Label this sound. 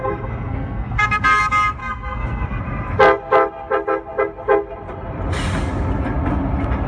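train horn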